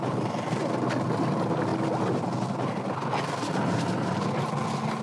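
Steady wind and sea noise on an open fishing boat, with a faint, steady engine hum underneath.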